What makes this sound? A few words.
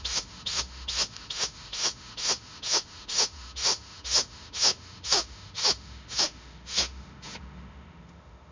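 cat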